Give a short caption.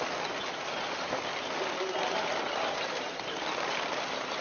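A large flock of black-headed munias in an aviary: a steady, dense din of many small calls and wing flutters.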